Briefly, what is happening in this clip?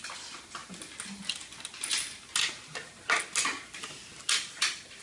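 Plastic clicks and clacks of a VersaTiles self-checking case being closed, flipped over and opened again to check the answers, with small plastic tiles knocking on the desk. A run of sharp clicks.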